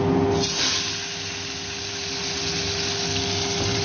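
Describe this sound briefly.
Cut potatoes and drumsticks (sajne data) dropped into a wok of hot oil with a nigella-seed tempering, sizzling.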